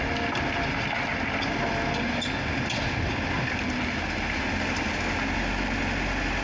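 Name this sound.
construction machinery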